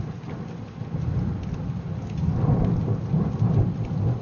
Rumbling Thunder
South Yorkshire, England August 2017, recorded with voice recorder on a Samsung Galaxy S8 smartphone and edited with Adobe Audition.